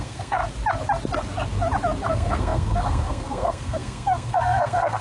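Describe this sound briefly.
Baby chinchillas squeaking: many short, high chirps in quick runs, sometimes overlapping.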